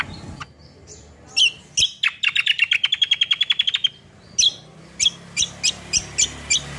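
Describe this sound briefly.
Caged kecial kombo songbird singing in repeated bursts.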